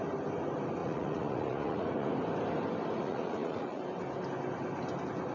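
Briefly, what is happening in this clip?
Steady running noise of a moving road vehicle: a constant engine hum mixed with road noise, heard from inside the vehicle while driving at an even pace.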